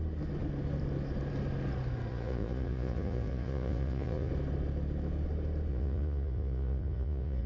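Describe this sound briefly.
A car's engine running steadily under road and tyre noise while driving.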